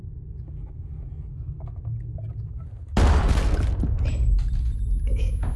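A low steady drone, then a sudden loud handgun shot about two and a half seconds in, followed by a loud sustained rumble with further sharp cracks and a high steady ringing tone.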